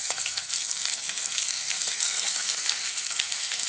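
Chopped onion pieces, with ginger and garlic, sizzling steadily in hot oil in a non-stick pan, with a wooden spatula stirring and scraping through them.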